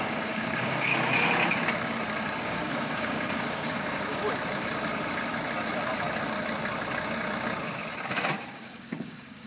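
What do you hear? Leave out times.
Toyota Land Cruiser 70's engine running steadily at low revs while the truck sits stuck in the rut.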